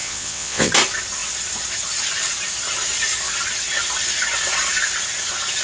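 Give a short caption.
Chicken wings frying in hot oil, a steady sizzle and crackle.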